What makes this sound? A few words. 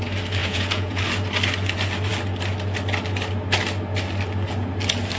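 hands handling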